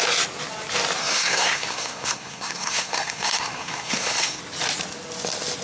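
Sheets of lined notebook paper rustling as they are handled and swapped, in a string of short, crisp swishes.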